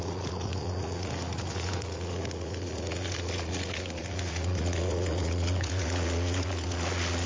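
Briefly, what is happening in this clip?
Small campfire of birch bark and dry sticks crackling and snapping as it catches.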